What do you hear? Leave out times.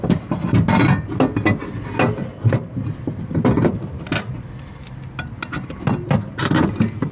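Irregular metal clinks, knocks and rattles of a ratchet, socket and steel mower blade as the blade is fitted and tightened back onto its spindle under a John Deere Z345R deck. They come in bursts with pauses between.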